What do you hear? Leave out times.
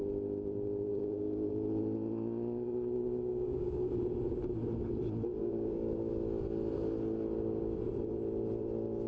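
Honda CB1000 inline-four engine running under way, a steady engine note that rises and falls in pitch a few times as the throttle changes.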